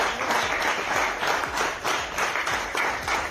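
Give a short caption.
Applause: a group of people clapping, a dense run of many hand claps.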